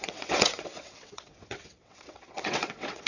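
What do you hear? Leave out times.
Plastic poly shipping mailer crinkling and rustling in irregular bursts as it is handled and cut open with scissors.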